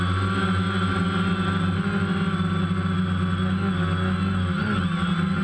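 DJI Phantom quadcopter's electric motors and propellers running with a loud, steady buzz, heard up close from the camera mounted on the drone. The pitch wavers briefly about five seconds in as the drone manoeuvres.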